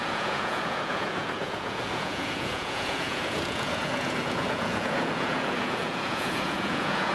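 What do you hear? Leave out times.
Freight train passing close by on the track.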